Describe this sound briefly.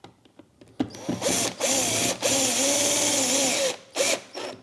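Cordless drill/driver driving a metal screw through a steel mounting bracket into the back of an absorber panel.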